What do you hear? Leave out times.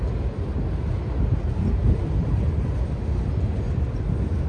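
Freight cars of a mixed freight train rolling past.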